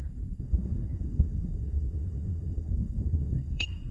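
Steady wind rumble on the microphone, then, near the end, one sharp ringing ping of a metal baseball bat hitting the ball on a swing.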